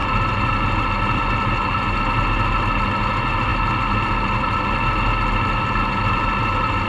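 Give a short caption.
Modified race car's engine idling steadily with no revving, heard from inside the cockpit.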